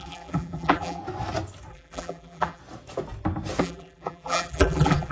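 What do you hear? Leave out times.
Knife cutting meat on a cutting board.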